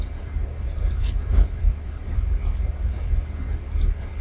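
Computer mouse clicking: a handful of short sharp clicks, some in quick pairs, about a second or more apart, over a low steady hum.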